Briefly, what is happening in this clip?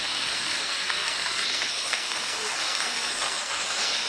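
Compressed gas hissing steadily from a hose nozzle off a red pressurised bottle, blown into clothing to dry it.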